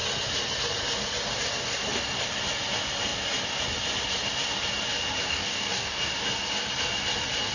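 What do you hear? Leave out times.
Vertical band saw at a sawmill running steadily while its blade rips lengthwise through a kauri log: a constant hissing rush with a steady high whine over it.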